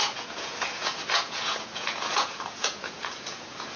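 Origami paper rustling and crinkling as a folded paper model is worked back into a cube by hand, with a string of irregular sharp crackles.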